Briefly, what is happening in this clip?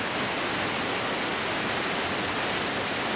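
A mountain stream rushing over rapids and a small waterfall.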